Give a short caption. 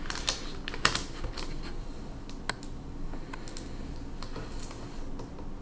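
Hands working transfer tape over vinyl letters on a wooden board: irregular small clicks, taps and short scratches of fingertips and fingernails on the tape.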